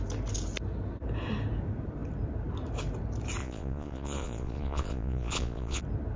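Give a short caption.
Close-up eating sounds of a person biting and chewing grilled chicken and flatbread, with many irregular wet mouth clicks and smacks.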